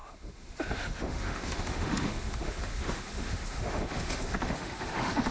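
Mountain bike descending a dirt forest trail at speed: wind buffeting the rider-mounted microphone, with tyres on dirt and the bike rattling and knocking over bumps.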